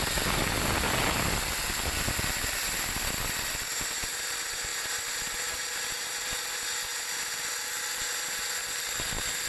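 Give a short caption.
Angle grinder with a thin cut-off disc cutting through a painted sheet-metal roof fascia, running steadily with a high whine and hiss.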